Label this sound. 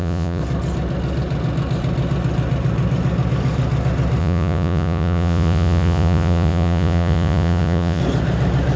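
diesel locomotive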